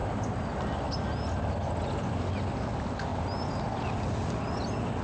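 Outdoor ambience: a steady low rumble with scattered short, high bird chirps, about half a dozen spread through it.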